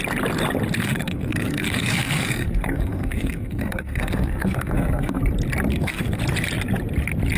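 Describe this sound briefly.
Water churning around an underwater camera in shallow, sandy water: a dense, muffled rumble with crackling and clicks.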